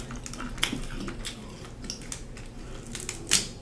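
Snow crab leg shells being cracked and pulled apart by hand: scattered sharp cracks and crunches, the loudest about three and a half seconds in.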